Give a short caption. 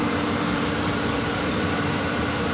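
Kärcher Cuda parts washer running.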